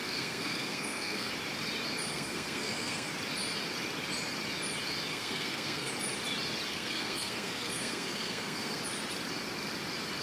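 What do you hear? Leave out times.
Evening insect chorus in grass and trees.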